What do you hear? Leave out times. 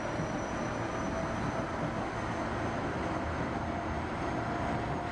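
Osaka Metro 25 series subway train running, heard from inside the car: a steady rumble of wheels and running gear with a motor whine that slowly rises in pitch.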